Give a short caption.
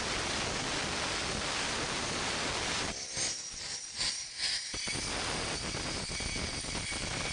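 Handheld electric angle grinder with a cutting disc grinding into a white stone statue: a steady, loud, hissing grind, broken by a few short gaps where the disc leaves the stone.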